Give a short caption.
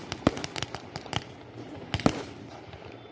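Fireworks display.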